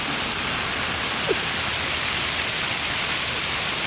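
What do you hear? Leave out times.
Arching jets of a plaza fountain spraying and splashing onto wet pavement close by: a steady hiss of falling water.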